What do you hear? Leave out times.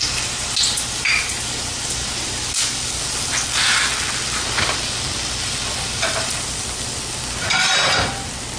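Latkes frying in a pan of oil with a low sizzle, while a plastic slotted spatula scrapes and clicks as they are lifted out.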